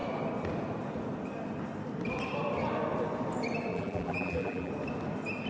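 Futsal players' shoes squeaking on the sports-hall court floor several times, with a few thuds of the ball being kicked. Behind them is a din of spectators' voices, echoing in the large hall.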